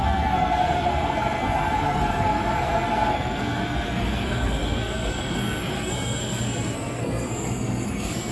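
Busan–Gimhae Light Rail train pulling into the station: a steady low rumble with a high whine that falls slightly in pitch and fades after about three seconds.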